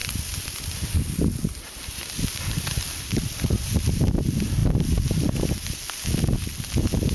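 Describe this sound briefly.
Boots trudging through deep fresh snow, crunching and crackling with each step, under a steady hiss.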